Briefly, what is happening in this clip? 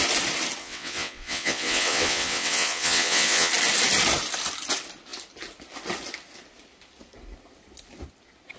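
Crinkling and rustling of folded cloth suits and their clear plastic wrapping as they are handled.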